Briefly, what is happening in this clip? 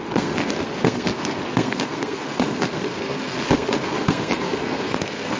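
Primed Pyrotechnics Glittering Prize A 56-shot firework cake firing: a fast, dense string of super loud shots and aerial bursts.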